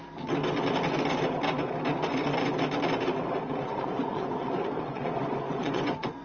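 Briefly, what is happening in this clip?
Brother ScanNCut cutting machine at work: its motors whir as the blade carriage and rollers move, cutting out a sheet of stickers.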